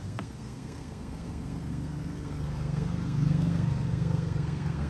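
A motor vehicle's engine running as it passes, growing louder to its peak about three and a half seconds in, then easing slightly.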